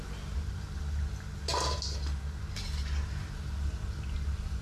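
Metal slotted spoon scraping and clanking against a karai (wok) while lifting fried fritters out of the oil, with one loud clank a little under two seconds in and a smaller one about a second later. A steady low hum runs underneath.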